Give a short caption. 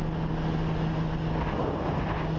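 Car engine and tyre-and-road noise heard from inside the cabin while cruising at a steady speed.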